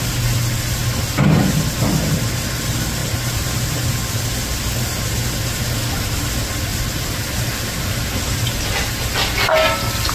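Metal cookware clanking twice, once about one and a half seconds in and again near the end, the second clank ringing briefly, over a steady low hiss and hum.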